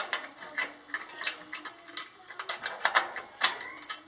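Small steel parts (a roller bracket, bolt and nut) clicking and clinking irregularly as they are handled and fitted together by hand.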